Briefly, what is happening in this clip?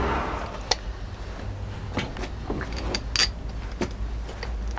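Metal parts of a Bosch starter motor clicking and clinking as they are fitted together by hand.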